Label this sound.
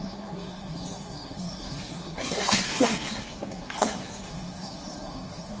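fish splashing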